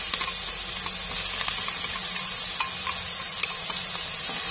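Minced garlic and shallots sizzling in hot cooking oil in a nonstick wok: a steady frying hiss, with a few light clicks of chopsticks and bowl.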